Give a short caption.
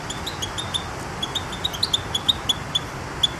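Small birds chirping.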